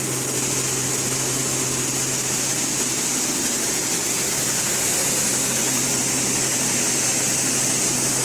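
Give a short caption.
Five-fan gravity separator running: its fans blowing air up through the seed-covered mesh deck make a loud, steady rush of air over a constant low hum.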